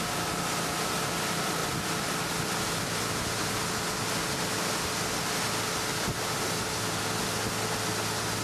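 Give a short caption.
Tow boat's engine running steadily at speed, a constant hum, over the rush of the boat's wake and wind on the microphone.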